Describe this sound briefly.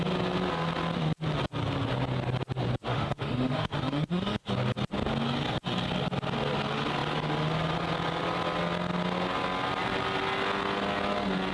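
Autocross race car's engine at full racing effort, heard from inside the cockpit, its pitch repeatedly rising and falling with throttle and gear changes.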